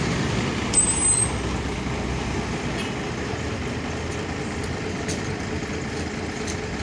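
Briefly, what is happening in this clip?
Street traffic noise with a continuous low rumble of passing vehicles.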